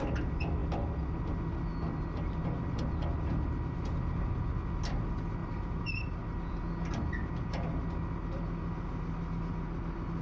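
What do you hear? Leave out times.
Case IH MX120 tractor's diesel engine idling steadily.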